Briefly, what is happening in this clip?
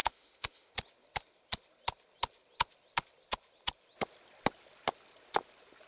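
Stone pestle pounding herbs and chillies in a stone mortar.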